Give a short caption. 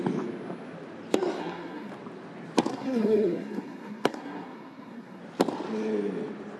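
Tennis rally on a grass court.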